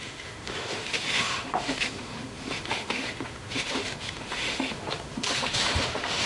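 Someone eating a crispy fried chicken sandwich: scattered soft crunches and small mouth clicks while chewing, with a rustle growing in the last second or so.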